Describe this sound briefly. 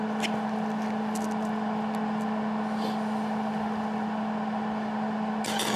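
Electric arc welder: a steady hum.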